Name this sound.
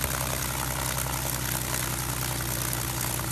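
aircraft engine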